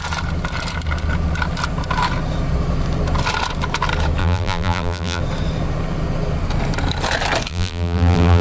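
Car engine idling with light plastic clicks and rattles as a plastic toy train is set down on gravelly asphalt. Near the end the engine revs with rising pitch as the car creeps forward and its tyre rolls onto the toy, with a loud crunch of plastic.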